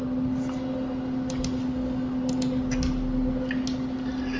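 Computer mouse buttons clicking several times, some in quick press-and-release pairs, over a steady low hum.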